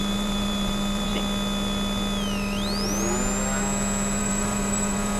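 Steady electrical hum with several fixed whining tones in the onboard audio. About two and a half seconds in, a high whine dips in pitch, then climbs to a higher pitch and holds.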